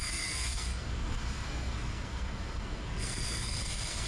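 Scuba regulator's second stage hissing as air is drawn through it in two breaths about three seconds apart, over low wind rumble on the microphone.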